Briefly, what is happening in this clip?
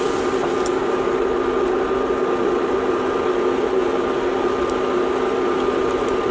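A steady mechanical whir like a running fan, with a faint hum in it. A few faint clicks of metal kitchen tongs against the skillet are heard as vegetables are dropped in.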